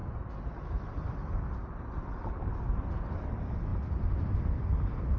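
Steady wind noise on the camera microphone of an electric scooter riding at speed, mixed with the tyre and engine noise of a car passing close alongside in the next lane.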